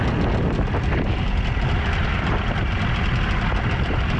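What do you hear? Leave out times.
Small fishing boat's engine running steadily at low speed, mixed with wind on the microphone.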